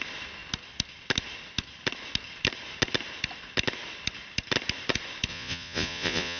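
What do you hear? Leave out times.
Fireworks finale: a dense, unbroken run of rapid bangs and crackles from volleys of comets, fans of gold sparks and bursting shells, with a steady hiss underneath.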